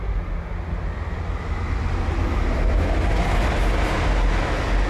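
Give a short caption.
A road vehicle passing.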